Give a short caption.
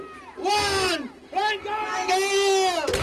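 A high, loud voice repeatedly shouting long wordless calls that each rise and fall in pitch, over crowd noise.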